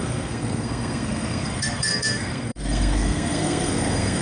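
Steady street background noise with traffic, broken by three quick light metal clinks about one and a half seconds in, then a brief abrupt dropout.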